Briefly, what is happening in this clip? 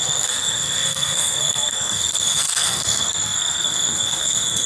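A steady, high insect chirring drones on throughout, with irregular crackling clicks scattered over it from movement through the dry twigs and litter of a muddy riverbank.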